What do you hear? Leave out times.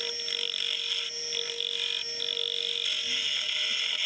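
A Powermatic wood lathe is running while a spindle roughing gouge cuts the spinning barn-beam blank, making a rapid fluttering cutting noise over a steady hum.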